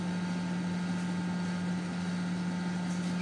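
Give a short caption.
A steady low machine hum, even and unchanging, as from a running motor or kitchen appliance.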